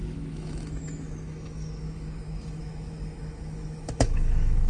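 Steady low hum in a truck cabin, then about four seconds in a sharp click as a car-audio subwoofer system starts a 27 Hz test tone ('burp') for an SPL measurement. The tone is much louder than the hum and very deep.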